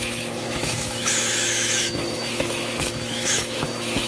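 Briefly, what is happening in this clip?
Vacuum cleaner running steadily as it sucks up a heap of dry debris from carpet.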